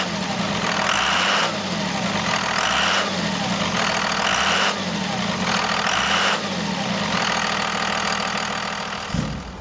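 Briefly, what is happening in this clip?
Dodge Ram's Cummins turbodiesel idling.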